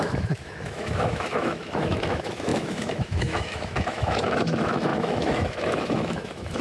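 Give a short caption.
Santa Cruz Bullit electric mountain bike descending a rocky dirt trail: tyres crunching over stones and the bike rattling with many irregular knocks.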